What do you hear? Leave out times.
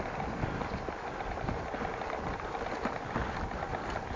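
Wind rushing over the camera microphone while riding a bicycle, with many small rattles from a battery-powered electric tool carried on the handlebars.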